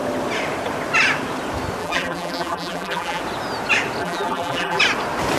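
A flock of corvids calling from a church roof ridge: short, slightly falling calls about once a second, starting about half a second in.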